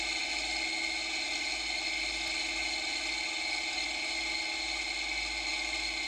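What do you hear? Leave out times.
John Deere tractor running under load while plowing snow, with a steady high gear whine over the engine.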